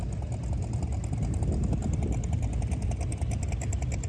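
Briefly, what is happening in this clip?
Customized classic cars and pickups driving slowly past one after another, their engines running loud and low, with a few brief swells as drivers give throttle.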